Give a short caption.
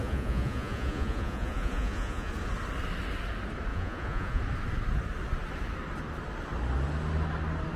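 Road traffic.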